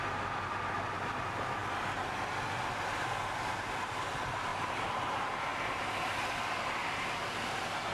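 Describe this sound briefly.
Steady road noise inside a moving car's cabin at freeway speed: tyres and engine running evenly, with other traffic driving alongside.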